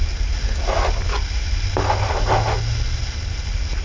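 Handling noise over a steady low hum: two short rustling scrapes, with a small click about two seconds in.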